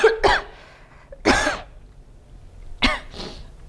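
A woman coughing several times: two sharp coughs at the start, another about one and a half seconds in, and a weaker one about three seconds in.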